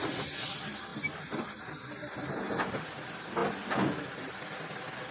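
Compressed-air paint spray gun hissing for about the first second, then stopping. A few short knocks and clicks follow, the loudest about four seconds in.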